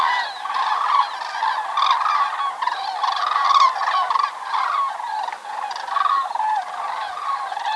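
A large flock of wild geese calling in flight overhead: a continuous chorus of many overlapping calls.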